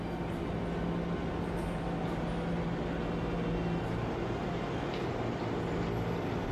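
Steady hum of a stationary Shinano Railway SR1 series electric train standing at the platform with its doors open, carrying a low steady tone that fades about two thirds of the way through.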